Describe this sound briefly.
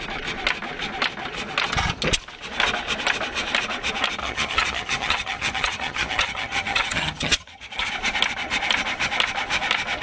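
4 hp York hit-and-miss gas engine running.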